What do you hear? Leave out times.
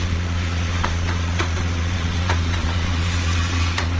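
Heavy diesel engine of a crawler crane running steadily with a deep drone as it hoists a tall steel rack frame upright.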